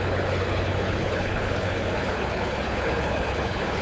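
Loaded articulated dump truck driving past, its diesel engine running steadily: a low hum under an even, broad noise.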